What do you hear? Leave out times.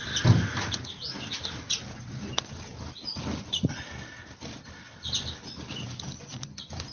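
Lesser redpolls fluttering their wings as they flit on and off a perch, with scattered short, high chirps.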